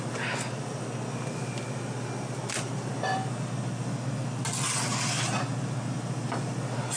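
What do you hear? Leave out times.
Sporadic sharp knocks and clatters from handling on a kitchen work surface, with a couple of short rustling stretches, over a steady low kitchen hum.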